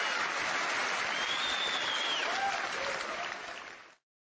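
A large audience applauding, dying away and then cutting off abruptly about four seconds in.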